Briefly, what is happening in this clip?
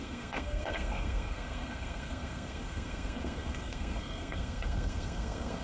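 Tea things being handled: a run of sharp clinks of glass and metal.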